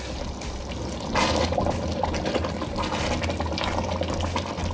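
Thick tomato bolognese sauce simmering in a stainless steel pot while a wooden spoon stirs through it: wet bubbling and sloshing, loudest about one and a half seconds in.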